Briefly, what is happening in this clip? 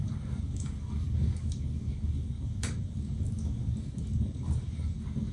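Hand-stitching leather with two needles and thread: faint handling sounds and a few sharp small clicks.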